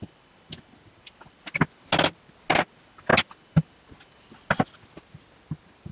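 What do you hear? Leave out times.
Hammer blows on spruce boards, tapping a glued dowel-jointed crosspiece down onto its dowels.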